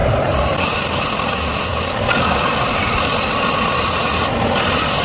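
Disc sander running steadily, with a small wooden block held against the spinning sanding disc to sand it to shape.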